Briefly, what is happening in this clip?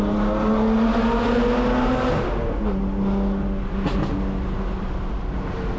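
BMW M4's twin-turbo inline-six through a straight-piped exhaust with a small performance muffler, driven hard through the gears: the engine note climbs steadily in each gear and changes abruptly at several gear changes, one with a quick upward rev blip.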